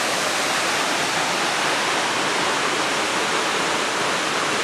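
Tall single-drop waterfall falling into its plunge pool: a steady, even rush of water.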